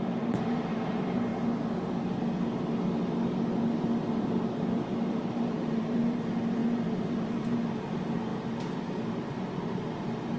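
Steady hum inside a moving aerial tramway cabin, an even noise with a low held tone, as the cabin travels along its cables. A single sharp click about half a second in.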